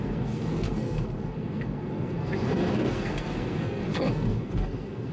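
Steady tyre and road noise heard from inside a Tesla's cabin while driving on a rain-wet road, with a few brief knocks about half a second in and twice more near the end.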